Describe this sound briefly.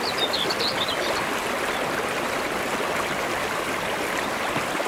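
Shallow mountain stream running steadily over a rock bed, with a few brief faint high chirps above the water.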